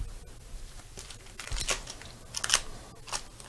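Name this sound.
card pack wrapper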